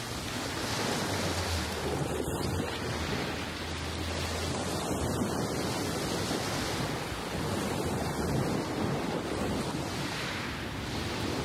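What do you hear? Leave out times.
Sea surf breaking on a pebble shore: waves wash in and draw back.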